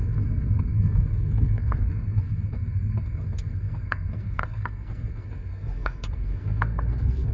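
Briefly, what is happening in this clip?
Steady low road and engine rumble inside the cabin of a moving 2020 Ford Courier 1.5 100 HP van, with a scattering of small clicks and ticks.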